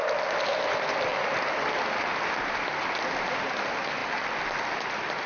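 Audience applauding, a steady patter of many hands clapping that slowly fades a little.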